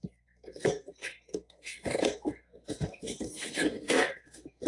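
Cardboard box being opened by hand: irregular tearing, scraping and rustling of the cardboard and its flaps in quick uneven bursts.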